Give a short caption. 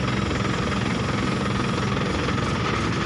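Diesel engine of a mobile crane running steadily close by, with a steady high whine over the engine note.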